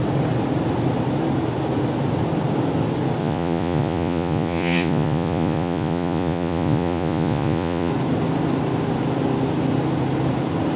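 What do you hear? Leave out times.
Night insect chorus of crickets.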